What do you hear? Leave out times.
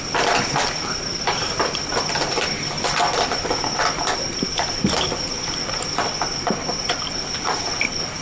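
Close-up eating sounds: chewing, lip smacks and wet clicks coming in irregular clusters as snail satay and rice are eaten by hand.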